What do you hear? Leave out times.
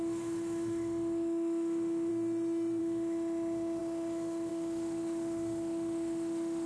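A medium-frequency induction melting furnace installation under full power, with heat on and about 9 MW drawn, giving a loud, steady electrical hum with one clear tone and its overtones.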